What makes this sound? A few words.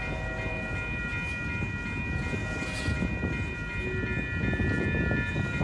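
freight train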